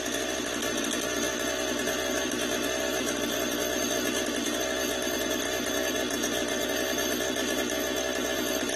Sound effects > Other mechanisms, engines, machines
saw5testrun
A different Partner 351 saw (hence the filename) that i had rebuilt the carburetor on and spent two days troubleshooting why it wouldn't idle. In this audio clip you can hear me hammering the throttle and the engine violently protesting and stalling at one point. One of the first revs goes up to ~12k RPM so you're welcome. (God forbid any higher it may be running very lean) The advantage of this clip over any of my saw4* clips is that this one does not yet have the bar and chain attached, therefore only pure engine noises! (except the clutch which just keeps spinning at one point) Recorded with my phone.